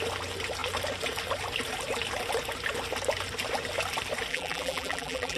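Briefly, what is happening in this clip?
Backyard pond fountain splashing and trickling steadily as its spray falls back into the water.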